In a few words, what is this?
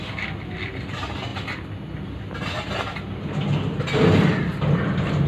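match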